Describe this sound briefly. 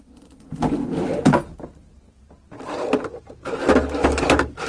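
Drawers of a wooden chest of drawers being pulled open one after another: repeated sliding rumbles, each ending in a sharp knock.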